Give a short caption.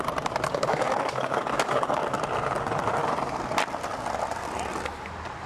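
Skateboard wheels rolling over concrete and asphalt, with sharp clacks of the board popping and landing several times.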